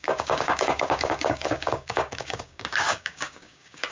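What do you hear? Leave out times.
Two plastic spatulas scraping and chopping cream and crushed Oreo cookies on the cold metal plate of an ice-cream pan as the mix freezes and thickens.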